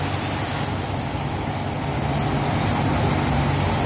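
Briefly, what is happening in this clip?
Steady hiss of a compressed-air gravity-feed spray gun spraying paint, over the continuous hum of the spray booth's ventilation fans.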